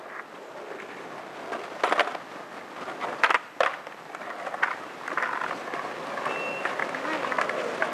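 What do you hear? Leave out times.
Skateboard wheels rolling over pavement: a steady rough rumble broken by irregular clacks as the wheels cross cracks and joints, several in quick runs.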